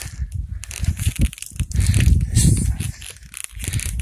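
Wind buffeting the microphone on an exposed summit: an irregular, gusty rumble with crackles.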